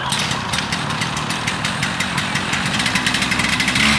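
A small petrol engine running, with a fast, dense rattle of clicks over it from about a third of a second in. It gets louder and starts to rev in the last second or so.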